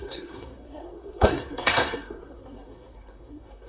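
Kitchen knife and meat clinking against a stainless steel tray while cooked beef is cut from the bone, with two loud ringing clanks about one and a half seconds in and at about two seconds.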